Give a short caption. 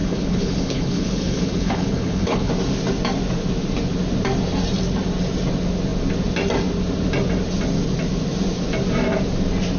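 Steel spatula knocking and scraping in a nonstick frying pan as pakoras pan-fry and are turned, over a steady low hum.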